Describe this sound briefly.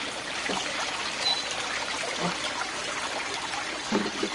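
Shallow stream water trickling and sloshing, with scattered small splashes as people wade in it and lift a scoop net through it.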